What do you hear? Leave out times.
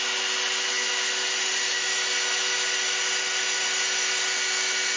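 High-speed spindle motor of a home-made CNC router running with a steady whine while a small end mill cuts a pocket into a wooden board. Fainter low tones switch on, change and stop at times as the machine's axes move.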